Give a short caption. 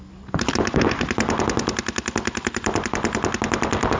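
Paintball markers firing in rapid strings.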